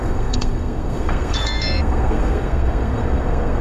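Keys hanging from a door lock jingling, two short bursts of high, clear metallic rings about half a second and one and a half seconds in, as the bedroom door is moved, over a steady low rumble.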